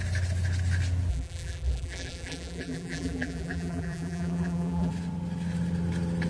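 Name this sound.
stir stick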